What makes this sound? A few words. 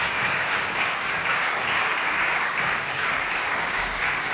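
applause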